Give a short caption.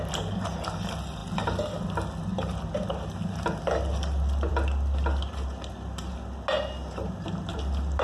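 Wooden spatula stirring chunks of jackfruit curry in a pressure cooker, with irregular knocks and scrapes against the pot throughout, over a steady low hum.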